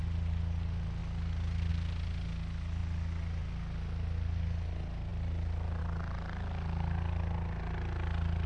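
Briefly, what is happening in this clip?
Helicopter running: a steady low drone from engine and rotor with a slow, even pulsing, rising a few times into swells of higher rushing sound.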